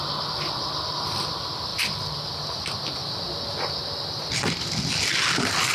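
Steady high-pitched chorus of insects in the fields, with a few sharp clicks, and leaves rustling and crackling near the end as a hand pushes through the pumpkin vines.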